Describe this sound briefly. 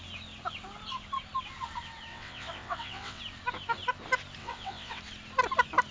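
Native chickens clucking while feeding, short calls in quick runs, as they peck black soldier fly larvae from a stone bowl, with occasional sharp pecking taps.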